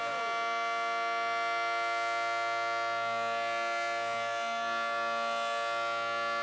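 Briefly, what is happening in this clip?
Outdoor tornado warning siren sounding the tornado alert at close range.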